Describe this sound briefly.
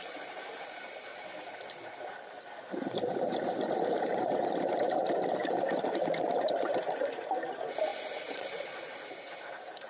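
Scuba diver breathing through a regulator underwater.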